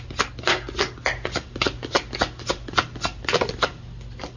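Tarot deck being shuffled by hand: a quick irregular run of card flicks and slaps, about five or six a second, stopping near the end.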